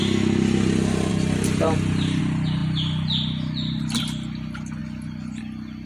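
A bird calling in quick runs of short falling notes, about three or four a second, at the start and again from about two to four seconds in, over a steady low hum.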